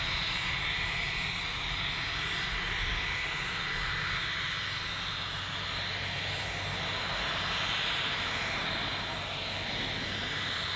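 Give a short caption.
1988 Gulfstream IV's twin Rolls-Royce Tay turbofans running at taxi power as the jet taxis: a steady high jet whine over a rushing hiss.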